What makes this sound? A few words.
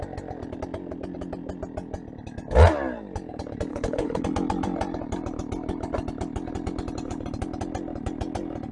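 chainsaw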